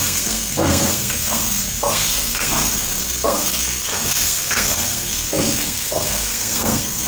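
Pork pieces and sliced onions sizzling in hot oil in a frying pan, with a steady hiss, while a wooden spoon stirs and scrapes through them in repeated strokes.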